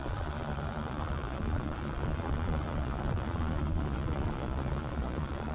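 Electric fan blowing hard, its air stream buffeting the microphone: a steady rushing hiss with irregular low rumbling gusts.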